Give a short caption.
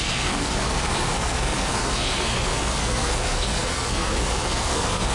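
Steady outdoor background hiss with scattered faint, short high chirps from small birds.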